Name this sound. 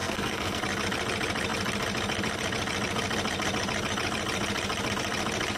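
Stirling engine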